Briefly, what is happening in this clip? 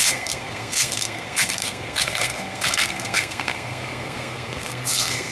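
A fibrous ginger-family plant stalk being cut and split with a knife and its strips pulled apart.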